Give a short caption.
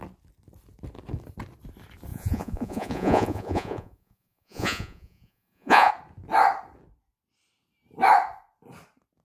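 Dogs at rough play.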